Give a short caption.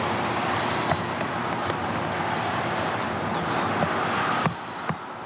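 Wind rushing steadily over the camcorder microphone, with scattered sharp clicks.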